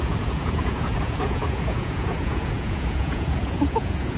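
Steady outdoor rush of wind and river water, with a high insect drone and a few faint Canada goose calls about four seconds in.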